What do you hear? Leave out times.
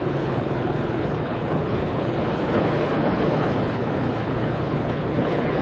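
Steady engine hum and road noise of a vehicle moving through city traffic.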